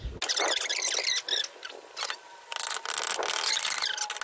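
Nails squealing in the wood as they are pried out of a birdhouse panel with a claw hammer, in two drawn-out bouts, the second louder. A sharp knock near the end.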